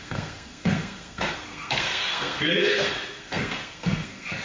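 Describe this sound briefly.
Short stretches of a man's voice, not picked up as words, with scattered thuds and knocks of bodies and feet on foam exercise mats.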